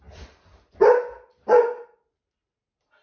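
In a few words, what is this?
dog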